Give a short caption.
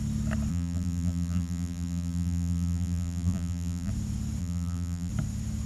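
Woodland ambience under a steady low hum and a faint steady high buzz.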